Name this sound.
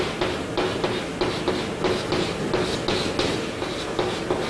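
chalk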